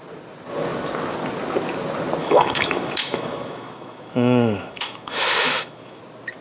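A person sipping and slurping young homebrewed beer from a plastic hydrometer test jar, with a few small wet clicks, for about three seconds. Then a short low "hmm" that falls in pitch, a click, and a brief breathy puff as he weighs the taste.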